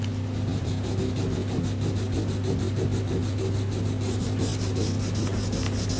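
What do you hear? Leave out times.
Green crayon scribbling quickly back and forth on paper, a fast run of scratchy rubbing strokes as leaves are coloured in, over a steady low hum.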